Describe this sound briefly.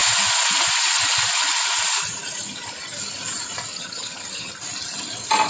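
Freshly added sliced onions sizzling loudly in hot oil in a metal pot.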